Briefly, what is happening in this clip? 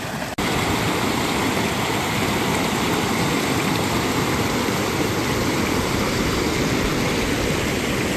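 Mountain creek rushing over rocks, a steady broad rush of water.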